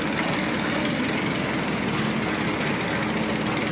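A motor running steadily with an even, engine-like drone and no change in speed.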